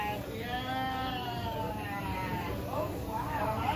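High-pitched voice holding long, wavering drawn-out notes, then a few quick rising-and-falling squeals near the end, over dining-room chatter.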